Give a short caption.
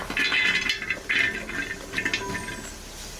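Aluminium cooking pot and glass lid clanking and clattering on an iron wood-stove top, in two bouts of knocks, scrapes and ringing clinks.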